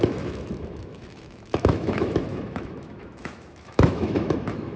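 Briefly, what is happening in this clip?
Fireworks going off.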